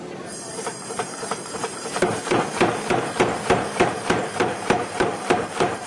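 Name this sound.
hammer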